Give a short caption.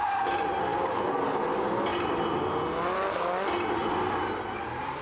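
Nissan Silvia drift cars sliding, engines revving with the pitch rising and falling while the tyres squeal and skid.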